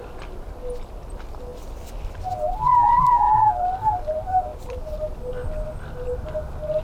Žirgų g., Utena, Lithuania - Vind and crow
Vind and crow
19 November 2018